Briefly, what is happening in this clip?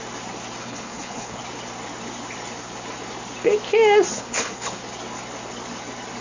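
Aquarium filter running: a steady rush of circulating water with a faint, even hum underneath.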